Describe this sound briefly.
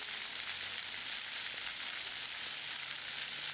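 Ground-level plaza fountain: many thin water jets spraying up from the paving and splashing back down onto it, a loud, steady hiss.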